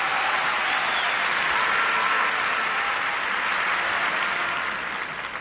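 Large arena crowd applauding steadily, dying down near the end.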